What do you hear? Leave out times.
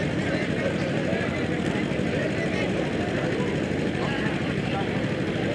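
Crowd of spectators talking in a steady, indistinct murmur with a low rumble underneath.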